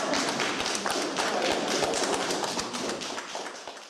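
A small audience applauding, a dense patter of many hands clapping that fades away near the end.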